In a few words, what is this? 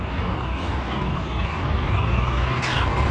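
truck engine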